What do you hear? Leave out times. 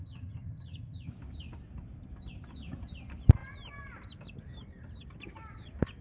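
Birds chirping.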